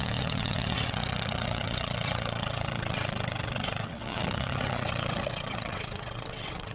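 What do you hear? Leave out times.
Small tractor engine running steadily.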